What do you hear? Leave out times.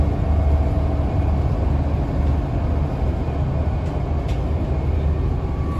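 A Scania L94UA articulated bus heard from inside the cabin while under way: the engine and drivetrain run with a steady low drone.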